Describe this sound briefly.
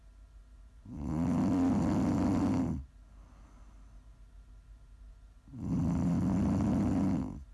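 A person snoring loudly in a steady rhythm.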